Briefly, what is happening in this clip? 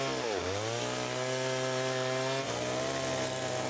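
Stihl MS 381 two-stroke chainsaw ripping a meranti log lengthwise at full throttle.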